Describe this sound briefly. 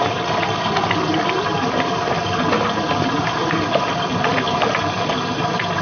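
Labrador lapping liquid from a stainless steel bowl: steady wet lapping with small irregular clicks.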